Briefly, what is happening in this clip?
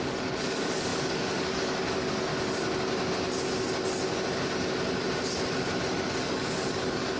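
A Daewoo diesel railcar train arriving, its engines giving a steady, loud hum.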